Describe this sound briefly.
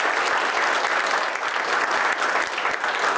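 A roomful of seated audience members applauding, dense steady clapping.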